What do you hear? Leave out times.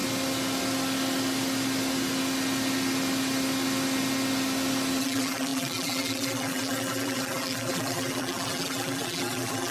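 Steady machine hum with one strong steady tone over a noisy whir, from a powered-up Toshiba BTD-200QF CNC horizontal boring mill standing idle with its spindle stopped.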